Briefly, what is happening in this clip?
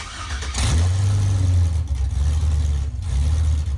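Car engine running on bare headers with no exhaust pipes, catalytic converters or mufflers.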